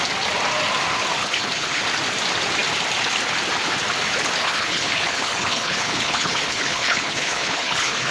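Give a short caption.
Heavy rain pouring down steadily onto trees, leaves and waterlogged ground, an even, unbroken downpour.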